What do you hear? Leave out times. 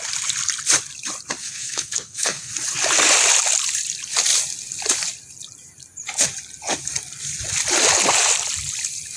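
A hoe chopping and dragging through wet mud and shallow water at the edge of a flooded rice paddy, the mud squelching and the water splashing and sloshing, with several sharp knocks as the blade strikes.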